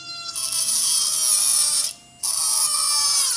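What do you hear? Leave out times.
Repaired micro brushed DC motor from an RC helicopter spinning with a thin, steady whine under a load test, while a strip of styrofoam pressed against its shaft gives three bursts of loud, scratchy grinding.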